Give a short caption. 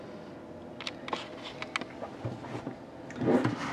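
Handling noises: a few sharp clicks and light knocks.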